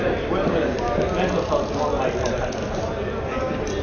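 Crowded tavern: many people talking over one another in a steady hubbub of chatter, with scattered small knocks and clicks throughout.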